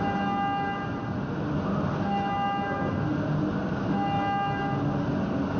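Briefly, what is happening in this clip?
CNC milling machine roughing aluminium with a 16 mm four-flute end mill at 12,000 rpm.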